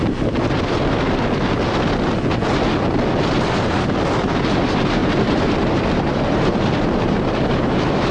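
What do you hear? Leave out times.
Kawasaki 400 naked bike running at speed, its engine mostly buried under heavy wind noise on the microphone.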